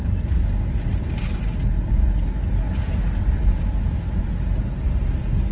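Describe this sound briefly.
Car driving on a wet road: a steady low rumble of engine and road noise, with faint tyre hiss on the wet asphalt.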